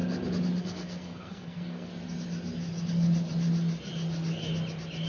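Colour pencil scratching on paper in quick back-and-forth shading strokes, about seven or eight a second. A low droning tone that steps slightly in pitch runs underneath and is the loudest thing.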